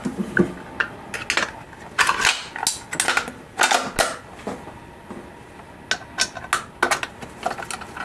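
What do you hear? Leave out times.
Steel parts of an Ingram MAC-10 submachine gun being handled and fitted together during reassembly: a run of irregular metallic clicks, knocks and short scrapes as the bolt and upper receiver are worked and set onto the lower receiver.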